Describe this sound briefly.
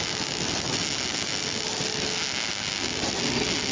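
Welding arc of an automatic wire-fed orbital pipe welder crackling steadily as it runs a weld around a large-diameter steel pipe.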